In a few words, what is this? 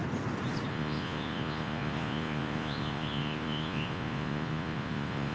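bird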